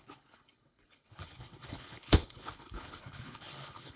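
Cardboard shipping box being opened by hand: the flaps rustling and scraping as they are folded back, with a sharp knock a little over two seconds in.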